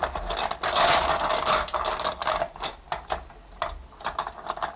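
Poker chips clattering and clicking against each other in a cup as a hand rummages through them to draw one. Dense clatter for about the first two seconds, then scattered single clicks.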